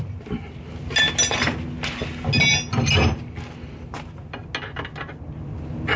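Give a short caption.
Metal hand tools and a hose clamp clinking against a turbocharger's metal coolant-line fittings as the line is clamped and tightened.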